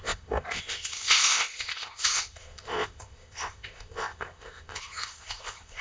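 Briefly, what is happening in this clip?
Close-miked biting and chewing of frosty, rainbow-coloured ice: a dense run of sharp crunches with several louder bites along the way. A steady low hum sits underneath.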